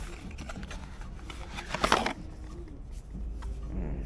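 Rustling and scraping as a cardboard box is handled and a clear plastic jar is taken out of it, with one louder brief rustle about two seconds in.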